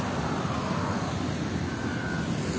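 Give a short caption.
Steady road traffic noise from vehicles passing on a highway.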